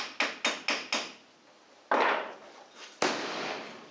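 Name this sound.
gunshot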